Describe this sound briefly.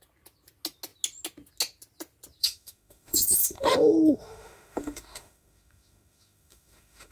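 Baby macaques squeaking.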